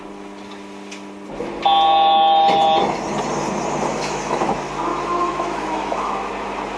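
Yurikamome rubber-tyred automated guideway train running as it slows into a station. A loud steady multi-pitched tone sounds about one and a half seconds in and lasts just over a second, followed by rougher rolling noise and a steady low hum.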